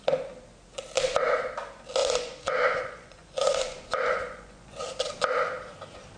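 A chef's knife cutting through a peeled onion on a wooden cutting board: several crisp, crunching cuts about a second apart, each with a sharp knock as the blade meets the board.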